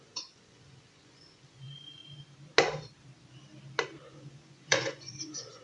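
A metal fork clinking lightly against a ceramic bowl, a few separate clicks, while a flour-coated cheese stick is turned in beaten egg.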